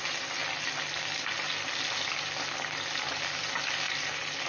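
Two shorputi fish frying in hot mustard oil in a wok: a steady sizzle with scattered small pops and crackles.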